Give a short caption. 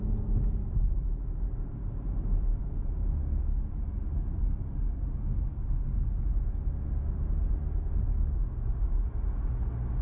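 A car driving, its engine and tyres making a steady low rumble, with a few faint clicks scattered through.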